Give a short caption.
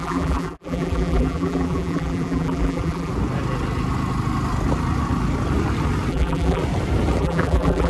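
Motorcycle running on the move, with a steady rush of road and wind noise heaviest at the low end.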